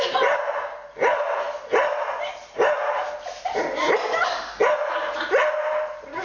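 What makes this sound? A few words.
dog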